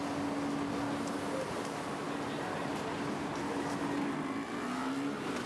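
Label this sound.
traffic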